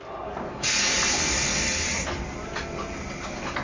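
A loud burst of compressed-air hiss, about a second and a half long, from a standing JR 115 series electric train, over a steady low rumble with a few clicks.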